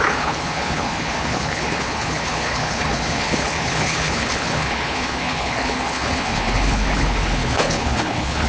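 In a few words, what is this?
stir-fry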